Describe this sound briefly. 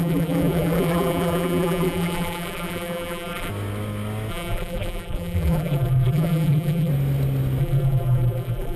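Euro Rod race car engine heard from inside the car, running hard with its note rising and falling lap by lap.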